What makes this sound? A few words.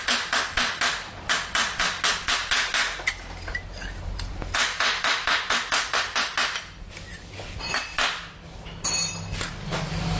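hammer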